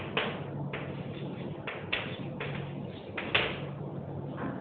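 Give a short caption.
Chalk writing on a blackboard: a string of short scratchy strokes and taps of the chalk.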